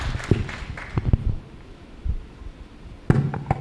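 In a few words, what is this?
microphone handling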